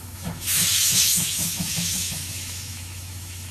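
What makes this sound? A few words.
steam locomotive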